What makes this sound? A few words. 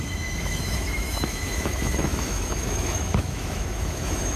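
fireworks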